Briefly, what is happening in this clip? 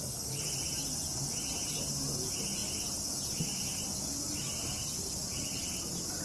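Steady high-pitched insect chorus.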